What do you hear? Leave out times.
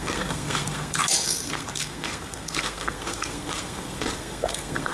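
Close-miked chewing and biting of fresh cucumber salad and pasta, with sharp crunches coming at irregular moments.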